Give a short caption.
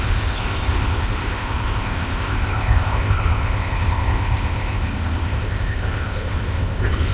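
GWR 4575 class 2-6-2 tank locomotive 5553 and its coaches running past, a steady rumble of wheels on the rails.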